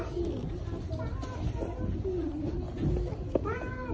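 Voices talking, their pitch rising and falling, with no single clear word.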